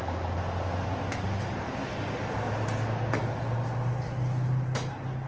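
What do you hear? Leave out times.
A low, engine-like mechanical rumble whose pitch shifts now and then, with the swish of a flat mop pushed across a tiled floor and a few light knocks of the mop against the floor.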